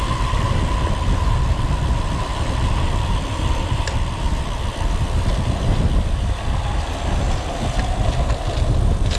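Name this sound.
wind noise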